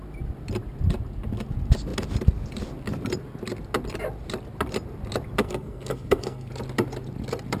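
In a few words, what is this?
bottle jack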